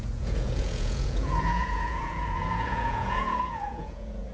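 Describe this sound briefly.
Car doing a burnout: the engine runs hard and the tyres spin.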